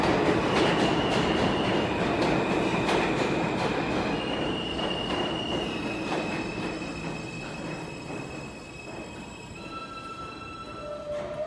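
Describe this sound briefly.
R160 subway train arriving in an underground station.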